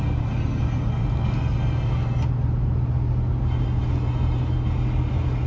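Steady low drone of a square-body pickup's engine and road noise heard inside the cab while driving, with one short click about two seconds in.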